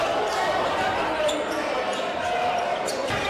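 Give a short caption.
A basketball dribbled on a gym's hardwood court, with the voices of players and crowd over it, in a large echoing gymnasium.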